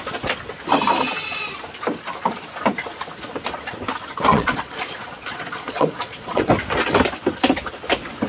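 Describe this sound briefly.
Animal calls.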